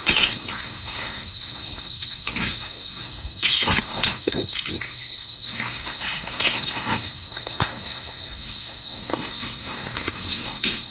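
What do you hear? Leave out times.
Steady high-pitched drone of insects in a mangrove forest. Scattered sharp clicks and knocks.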